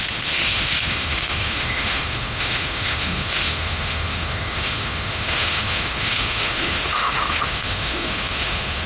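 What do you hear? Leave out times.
Steady high-pitched insect drone with no break, over faint scattered rustles and clicks.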